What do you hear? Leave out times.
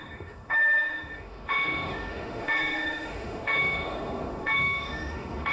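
Polregio EN57 electric multiple unit passing close: a loud rolling rumble of wheels on rail.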